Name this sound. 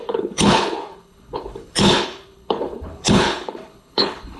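hammer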